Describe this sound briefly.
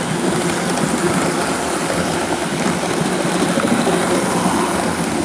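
A train passing close by.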